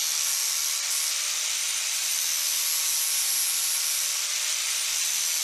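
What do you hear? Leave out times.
Angle grinder fitted with a sanding disc, running steadily with a high whine as the disc sands the coped end of a piece of wood trim to a back angle.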